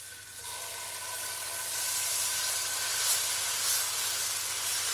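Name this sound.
sizzling batter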